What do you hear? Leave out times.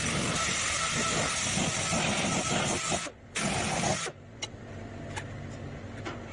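A steady low machine hum.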